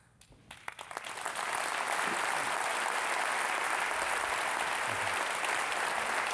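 Audience applauding. After a brief hush it starts about half a second in, builds quickly and holds steady.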